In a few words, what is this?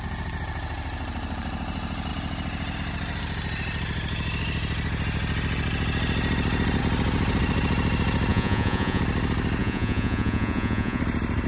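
motorcycle engine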